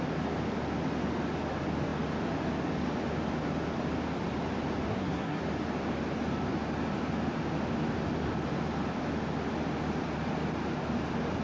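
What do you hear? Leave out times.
Steady low rumble and hiss of a KiHa 40-series diesel railcar idling.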